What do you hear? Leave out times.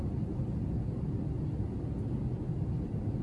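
Steady cabin noise of an Airbus A380-800 climbing after takeoff, heard from inside the cabin: an even low rumble of airflow and engines, with a few faint clicks.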